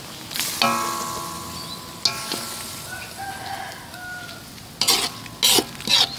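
A metal ladle clanks twice against a large aluminium wok, each strike leaving the pan ringing. Near the end come a few short scrapes of the ladle across the wok as it turns a whole chicken in sauce.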